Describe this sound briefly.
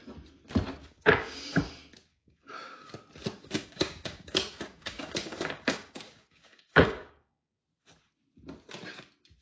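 A deck of tarot cards being shuffled by hand.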